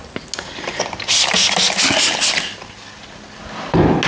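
Hand-pump water spray bottle spritzing in a quick run of pumps for about a second and a half, with a few small clicks before it and a sharp knock near the end.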